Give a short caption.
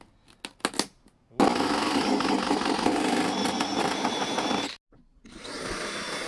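Cordless drill cutting through a boat's fiberglass gunwale cap, running steadily under load.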